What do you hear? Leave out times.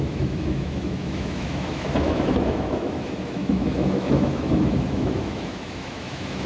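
Heavy tropical rain falls steadily while thunder rolls again and again in low rumbles.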